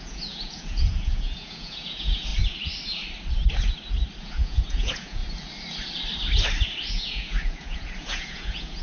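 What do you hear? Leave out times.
Songbirds singing.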